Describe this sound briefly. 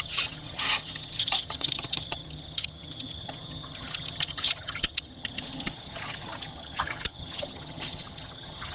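Steady high-pitched insect chorus in a rice paddy.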